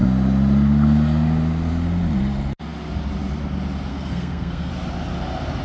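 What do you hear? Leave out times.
Motorcycles riding through a hairpin bend one after another, engines revving up and dropping in pitch as they slow into and accelerate out of the curve, with two abrupt breaks in the sound.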